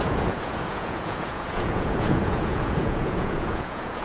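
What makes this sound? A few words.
ambient rumble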